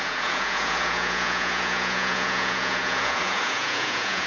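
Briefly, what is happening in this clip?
2005 Dodge Sprinter's 2.7-litre five-cylinder turbodiesel being revved hard.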